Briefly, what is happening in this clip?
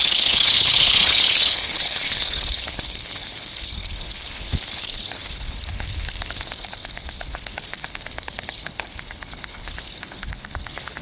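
Micro RC ornithopter toy bird, its little electromagnetic drive flapping the wings with a loud high buzz while held in the hand.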